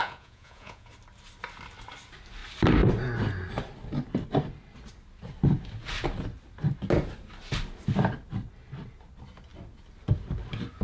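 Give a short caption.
Sharpened flathead screwdriver cutting and scraping into a log by hand: a series of short, irregular strokes.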